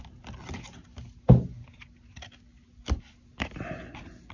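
Baseball trading cards being handled: soft, scattered clicks and taps as cards are slid off a stack and set down, with a sharper tap about one and a half seconds in and two more near three and a half seconds.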